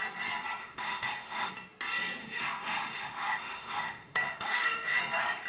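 Perforated steel skimmer stirring and scraping across a nonstick frying pan as whole cumin seeds roast in hot oil.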